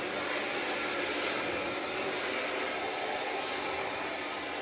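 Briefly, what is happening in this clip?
Handheld hair dryer running steadily, blowing hot air through hair as it is brushed dry: an even rush of air with a constant motor hum beneath it.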